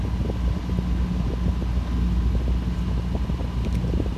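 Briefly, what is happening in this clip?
Small sailboat's engine running steadily while the boat motors along, with wind rushing over the microphone.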